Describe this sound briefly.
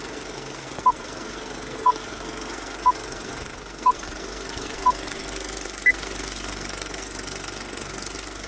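Vintage film projector running with a steady clatter and crackle under a film-leader countdown.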